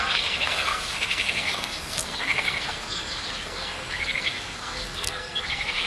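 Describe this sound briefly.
Frogs and birds calling from the reed-lined pond: a busy, continuous mix of short pulsed croaks and chirps, with a faint steady hum underneath.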